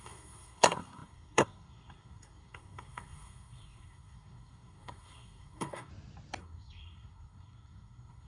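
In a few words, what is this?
bird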